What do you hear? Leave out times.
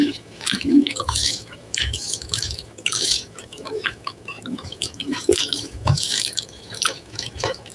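A person chewing mouthfuls of rice and curry, quiet and close, with many short, irregular wet mouth clicks.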